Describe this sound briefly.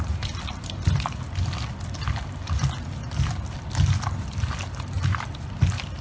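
Diced chicken and onion being mixed by hand through a thick yoghurt marinade in a stainless steel bowl. Wet squelching and slopping.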